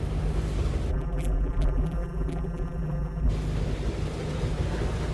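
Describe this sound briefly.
Car engine and road noise heard from inside the cabin while driving slowly along a narrow paved road.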